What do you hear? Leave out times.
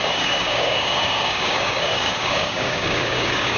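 Electric hand mixer with wire beaters whisking a runny egg-yolk and condensed-milk filling in a plastic bowl.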